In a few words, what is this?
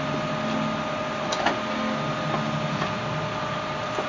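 hum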